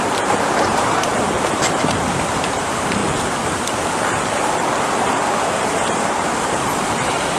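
Steady outdoor city background noise, a continuous hiss and rumble like distant traffic.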